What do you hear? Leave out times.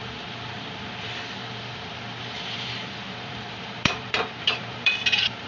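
Chopped tomatoes and onions sizzling in a metal pan while a slotted metal spatula stirs and mashes them, scraping and clacking against the pan.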